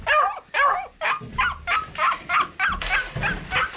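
A dog yelping and whining in a rapid series of short, arched cries: the distress of a pet just left alone by its owner.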